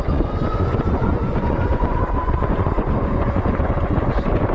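Wind buffeting the microphone during a ride on a 750 W Synch Super Monkey electric bike, with a thin electric-motor whine that rises slightly in pitch as the bike picks up speed.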